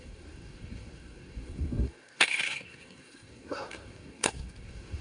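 Ice chunks cracking and knocking on a concrete surface, in two sharp cracks: one about halfway through and another near the end.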